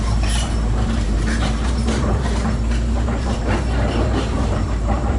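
A steady low machine drone with a constant hum, overlaid by irregular light clicks and knocks as a new rubber cushion damper (flexible coupling insert) is pressed and worked into the engine's flywheel.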